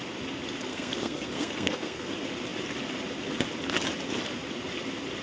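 A woven plastic sack being handled, with faint rustling and a few light clicks, over a steady background hiss.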